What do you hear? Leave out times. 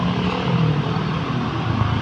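Road traffic.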